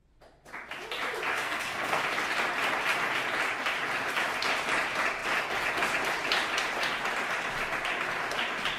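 Audience applauding: many hands clapping, breaking out about half a second in after a brief quiet and holding steady.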